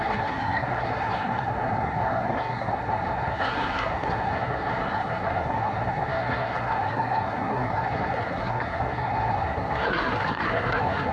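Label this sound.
swimmer splashing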